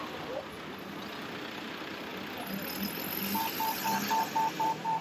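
Pedestrian crossing signal for the blind beeping about four times a second once the light turns green, starting nearly three and a half seconds in, over steady city traffic noise.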